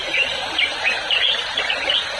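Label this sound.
flowing water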